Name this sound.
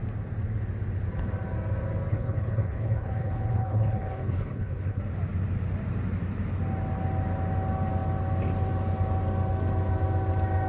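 train horn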